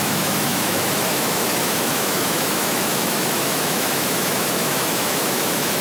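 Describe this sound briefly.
Large waterfall pouring into a rock grotto: a loud, steady rush of falling water.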